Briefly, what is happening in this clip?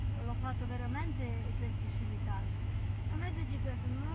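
Car cabin noise while driving on an unpaved road.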